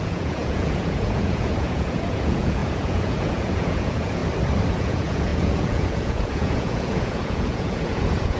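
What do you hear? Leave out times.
Waterfall plunging down a rock face into a shallow pool, a steady, even rush of falling water.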